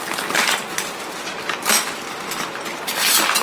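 Hands rummaging for a tool: several short rustles and light clicks of things being handled, the sharpest about one and a half seconds in and a cluster of rustling near the end.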